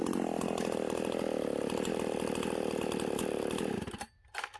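Ported Husqvarna 288 XP two-stroke chainsaw running at high revs, then cutting out abruptly about four seconds in, followed by a sharp clack.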